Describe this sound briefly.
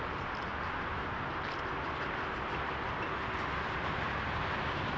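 Boeing 777 freighter's GE90 turbofan engines during touchdown and rollout: a steady, loud jet roar with a low rumble underneath.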